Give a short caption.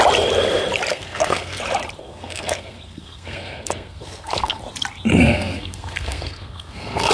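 Feet wading through shallow river water, splashing and sloshing in irregular steps.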